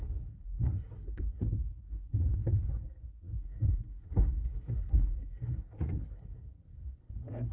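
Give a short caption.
Small waves slapping irregularly against an inflatable kayak's hull, with gusty wind rumbling on the microphone.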